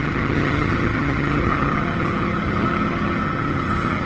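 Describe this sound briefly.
Husqvarna SM610S supermoto's single-cylinder four-stroke engine running under way on a gravel track, with wind noise on the helmet microphone.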